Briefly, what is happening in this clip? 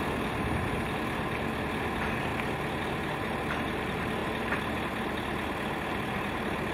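Heavy vehicle diesel engine idling steadily.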